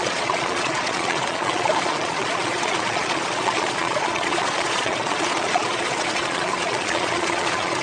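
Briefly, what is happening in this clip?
River water flowing, steady and even with fine splashing.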